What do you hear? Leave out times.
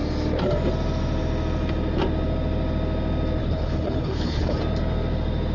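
Kioti DK6010 tractor's diesel engine running steadily to drive the KB2485 backhoe's hydraulics, with a hydraulic whine that comes and goes as the arm moves.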